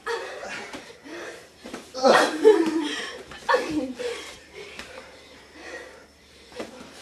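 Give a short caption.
People wrestling in play: scuffling, slaps and bumps mixed with laughter and shouts, in a small room's echo.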